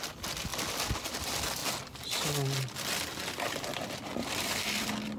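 Thin plastic shopping bag rustling and crinkling as it is handled and lifted, with a short murmur from a voice about two and a half seconds in; the rustling dies down near the end.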